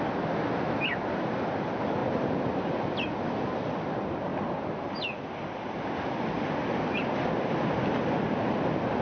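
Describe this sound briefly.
Caribbean Sea surf breaking and washing over a rocky shore.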